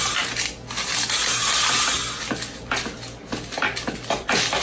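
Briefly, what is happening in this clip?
Irregular clicking and tapping of a parchment-lined metal baking sheet.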